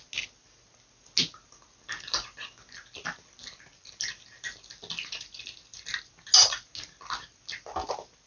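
Raccoon chewing grapes: irregular soft wet smacks and squishing clicks, with one sharper, louder click about two-thirds of the way through. It picks out the grape flesh and leaves the seeds and skins.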